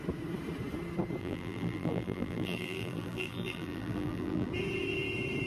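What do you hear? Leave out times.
A motor scooter running along a hill road, with steady engine and road noise. Vehicle horns honk in short toots several times.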